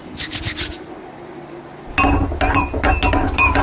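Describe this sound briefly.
A small spoon or stirrer clinking against a drinking glass as liquid is stirred, in two runs of quick, ringing clinks. Between them come two short, faint high-pitched hissing bursts.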